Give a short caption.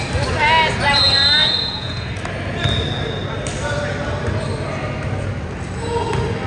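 Basketball dribbling on a hardwood gym floor with many short sneaker squeaks, over shouts from players and spectators, all echoing in a large hall.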